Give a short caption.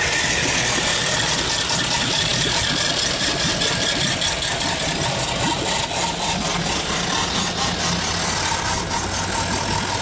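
Canal water rushing past a turning wooden water wheel, with a fast, regular churning from the wheel's paddles.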